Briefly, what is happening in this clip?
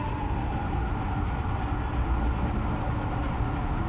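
Emergency-vehicle siren over a low traffic rumble.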